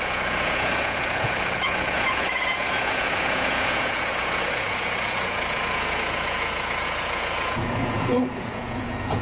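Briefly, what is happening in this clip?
Massey Ferguson 5711 tractor's four-cylinder diesel engine running steadily under load as it drives up and its front loader lifts a wrapped bale onto a trailer, with a steady whine over the engine.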